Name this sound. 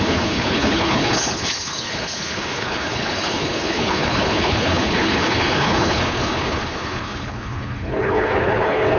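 freight train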